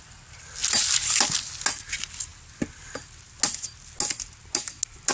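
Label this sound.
wood chopping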